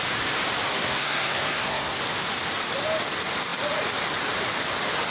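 Heavy rain pouring down onto corrugated metal roofs: a steady, dense downpour hiss.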